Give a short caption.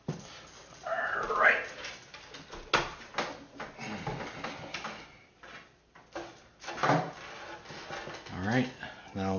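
Scattered light clicks and taps of a screwdriver and screws against the steel panel of a PC case.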